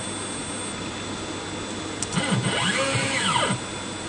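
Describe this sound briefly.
Stepper motor driving the X axis of a JLW T1 CNC milling machine along its ball screw.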